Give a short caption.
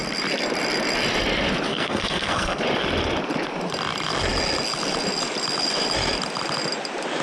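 Spinning reel being cranked to retrieve a lure, its gears whirring and clicking faintly, over the steady rush of a river.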